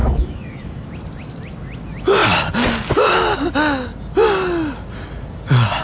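A man gasping and groaning in pain and exhaustion, a run of four or five short breathy cries that fall in pitch, starting about one and a half seconds in. Birds chirp faintly before and between them.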